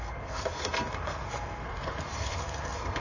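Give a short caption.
Scattered sharp metallic clicks and clinks of a wrench and metal parts being handled while wiring is connected in a car's engine bay, over a steady low rumble.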